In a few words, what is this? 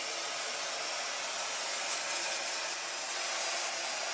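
heat gun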